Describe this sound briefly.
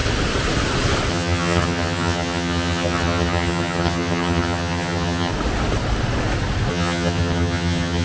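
Heavy rain pouring down on a flooded city street, a dense steady hiss.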